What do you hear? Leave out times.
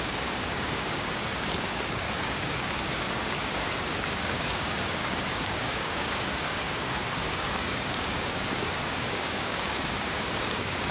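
Steady rain: an even hiss with scattered sharper ticks of single drops.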